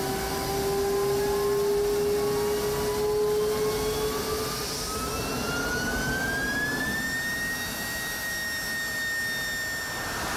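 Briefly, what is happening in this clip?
F-16 afterburning turbofan jet engine on a test stand, spooling up with a rising whine that levels off.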